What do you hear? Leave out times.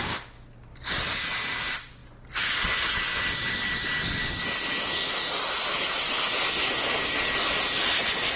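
Loud hissing rush, like a jet of pressurized air, switched on and off several times.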